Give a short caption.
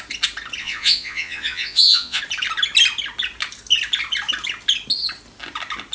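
Budgerigars warbling and chattering in long runs of rapid chirps.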